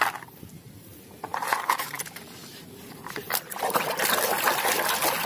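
Hard plastic toys clicking and clattering as one is picked out of a pile. From about three and a half seconds in, water sloshes and splashes in a plastic tub as a hand scrubs a muddy toy.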